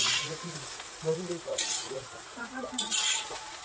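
Spatula scraping and turning fried rice in a kadai of hot ghee, with a steady sizzle; three scraping strokes about a second and a half apart.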